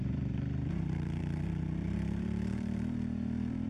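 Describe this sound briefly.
Honda Transalp XL750's parallel-twin engine running under way.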